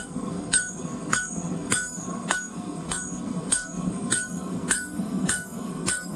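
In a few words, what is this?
hammer on anvil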